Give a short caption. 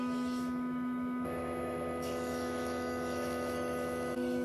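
Taiyo woodworking jointer running with a steady humming whine, its tone shifting abruptly several times.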